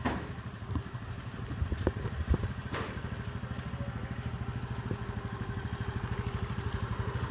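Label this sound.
footsteps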